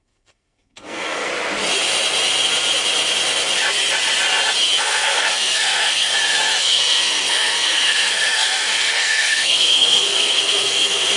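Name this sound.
bandsaw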